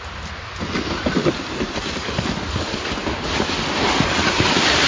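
Wind-like rushing noise that grows louder over a few seconds and cuts off suddenly, with irregular rustling underneath.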